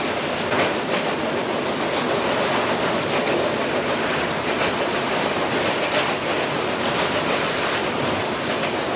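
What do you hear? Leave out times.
Passenger train running over a steel truss bridge, heard from an open coach door: a loud, steady rumble and clatter of wheels on the rails.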